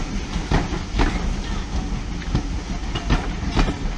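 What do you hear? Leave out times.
Passenger coaches of a train rolling past close by: a steady rumble with irregular sharp clacks as the wheels cross rail joints.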